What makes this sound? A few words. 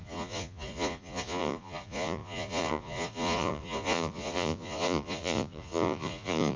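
shovel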